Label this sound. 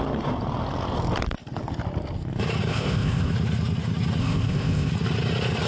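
ATV engine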